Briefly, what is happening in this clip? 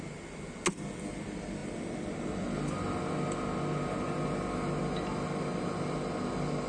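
Carrier reefer container refrigeration unit running with a steady hum.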